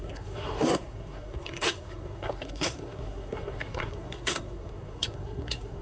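Noodles being slurped through the lips in a run of sharp sucks, four strong ones about a second apart and then smaller wet mouth clicks, over a steady low hum.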